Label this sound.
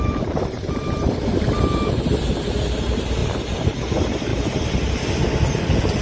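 dump truck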